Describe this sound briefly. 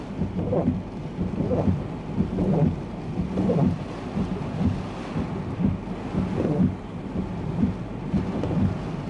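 Hurricane-force wind and driving rain from Hurricane Helene's eyewall, a loud steady rush with a deep rumble that keeps surging and easing.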